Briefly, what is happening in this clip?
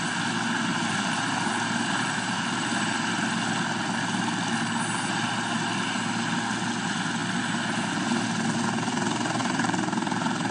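Ambulance helicopter running on the ground with its rotors turning: a steady turbine whine over the rotor noise.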